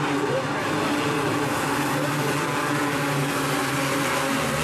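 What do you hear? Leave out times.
A pack of outlaw karts, small winged dirt-track sprint karts, racing at speed, their engines running together in a steady, unbroken din.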